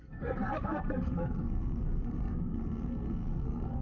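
Car cabin noise while driving: a steady low rumble of road and engine heard from inside the car, setting in about a quarter second in. A voice speaks briefly over it in the first second or so.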